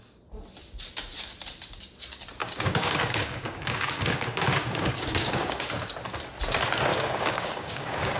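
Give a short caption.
Dry dog kibble pouring from a large bag into a plastic storage bin.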